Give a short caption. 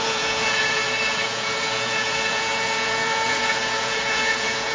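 Compact router with an end mill running at steady speed, milling an 80% lower on its jig.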